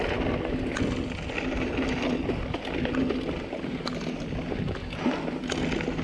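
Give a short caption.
Mountain bike riding fast over a dirt singletrack: tyres crunching on dirt, with frequent knocks and rattles from the bike over bumps and a steady low hum underneath.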